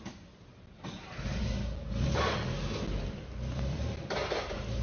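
An engine starts about half a second in and keeps running with a loud, steady low rumble.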